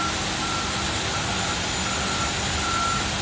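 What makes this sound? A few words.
backup alarm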